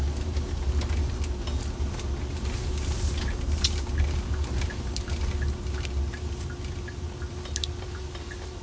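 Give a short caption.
Low rumble of a moving car heard from inside its cabin, with a steady hum over it.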